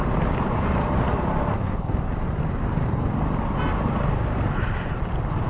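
Royal Enfield Meteor 350's single-cylinder engine running steadily under way, with wind noise on the microphone.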